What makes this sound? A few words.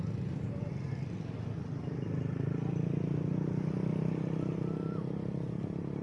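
engine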